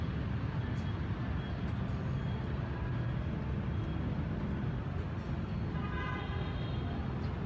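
Steady outdoor background rumble, mostly low, with a faint brief tone about six seconds in.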